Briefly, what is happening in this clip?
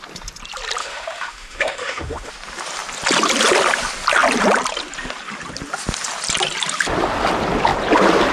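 A few sharp knocks over quieter water.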